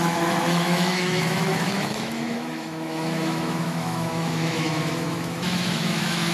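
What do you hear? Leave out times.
Race car engines revving hard as the cars pass one after another, the pitch climbing and falling with each gear change and lift of the throttle.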